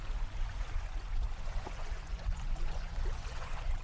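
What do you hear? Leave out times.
Small waves washing and lapping onto a gravelly shore, a steady splashing wash with many small crackles, over a heavy rumble of wind buffeting the microphone.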